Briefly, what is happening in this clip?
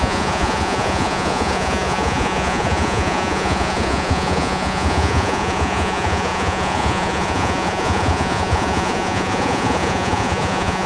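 A small ultralight aircraft's engine and propeller running steadily in flight, heard from inside the cockpit, with a steady hum of engine tones.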